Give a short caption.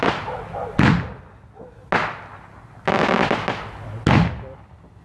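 Aerial fireworks going off in a quick series.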